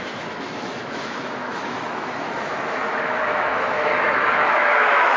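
Freight train cars, mostly empty gondolas, rolling past with steady wheel-on-rail noise. The noise grows louder over the last couple of seconds.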